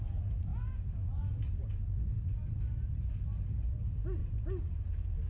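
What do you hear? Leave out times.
Scattered shouts and calls from players and coaches across a baseball field.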